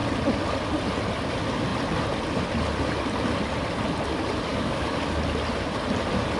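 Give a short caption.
Muddy floodwater rushing fast and churning white through a rain-swollen stream channel: a steady, unbroken rushing noise.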